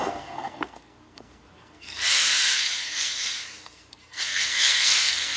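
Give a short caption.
HSP 94123 Flying Fish 1:10 4WD brushed electric drift car whirring as it drives and drifts across a tile floor.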